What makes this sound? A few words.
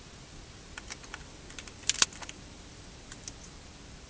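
plastic bag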